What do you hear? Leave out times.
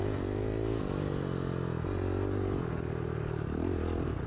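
Dirt bike engine running under load as the bike is ridden, the revs rising and falling again and again with throttle and gear changes.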